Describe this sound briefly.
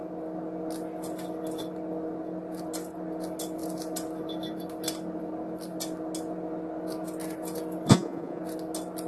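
Moringa (malunggay) leaves being picked off their stems by hand into a stainless steel colander: scattered small snaps and ticks over a steady hum. Earlier, clicks and rustles of handling food, with a short louder rustle just before the leaf-picking starts.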